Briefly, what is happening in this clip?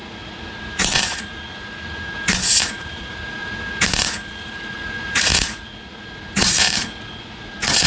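MIG welder laying a string of quick tack welds along a crack in a Fox-body Mustang's steel firewall.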